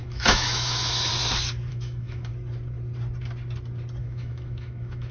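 Cordless drill/driver spinning a Phillips bit in one burst of a little over a second, backing out a control-panel screw. Faint small clicks of plastic handling follow over a steady low hum.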